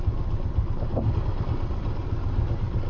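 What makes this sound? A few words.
vehicle engine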